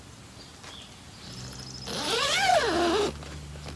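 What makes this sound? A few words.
zipper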